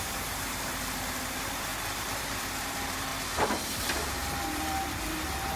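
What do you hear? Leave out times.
Caterpillar 320D excavator's six-cylinder diesel engine running steadily while the hydraulics work the bucket through wet soil.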